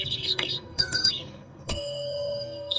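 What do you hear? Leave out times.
Small birds chirping and chattering, opened by a brief whoosh.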